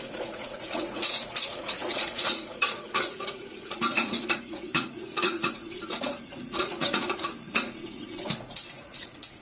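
Pressure cooker lid being fitted and locked onto the pot: repeated metal clinks, knocks and scrapes as the lid is seated and the long handles are clamped together.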